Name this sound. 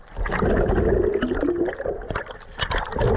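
water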